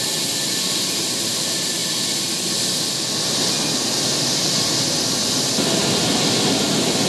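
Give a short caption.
Tea-processing machinery running: a loud, steady mechanical noise with a strong hiss over it.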